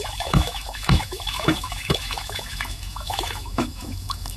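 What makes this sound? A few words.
water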